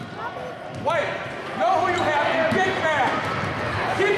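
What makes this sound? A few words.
whistle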